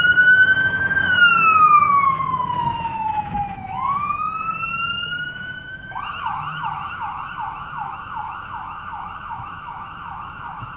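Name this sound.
siren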